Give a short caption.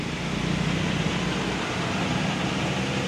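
Diesel engine of a Moedah intercity bus running with a steady low hum as the bus pulls away, over a constant hiss of heavy rain and tyres on the wet road.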